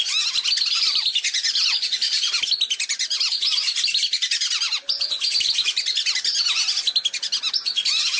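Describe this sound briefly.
Lure recording of a flock of whistling ducks (belibis) calling: many high, thin whistles overlapping in a dense, unbroken chorus. This is a bird-lure call played to draw wild whistling ducks in.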